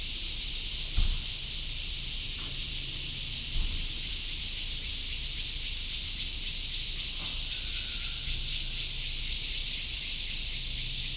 齋明寺, Taoyuan City - In the courtyard of the temple
In the courtyard of the temple, Cicada and birds sound
25 July, ~09:00